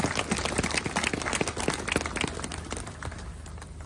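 Small crowd clapping, scattered and irregular, thinning out and fading away near the end.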